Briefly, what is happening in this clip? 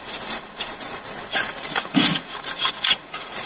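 Irregular small clicks, taps and rattles of hands working on an electric motor's wiring: wire leads, plastic connectors and hand tools being handled and set down, with a few louder knocks.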